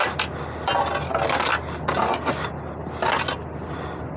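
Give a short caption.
A steel pry bar jabbing and scraping packed mud off a steel skid.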